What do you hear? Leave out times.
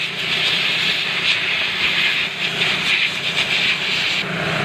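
Compressed air hissing steadily from a hose blown over aircon compressor parts, the cylinder block and a needle thrust bearing, with a lower hum that swells and fades several times.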